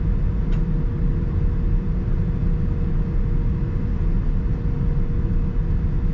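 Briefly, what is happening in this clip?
Steady low rumble of a Boeing 787-9's engines and airflow heard inside the cabin, with a few faint steady hums above it.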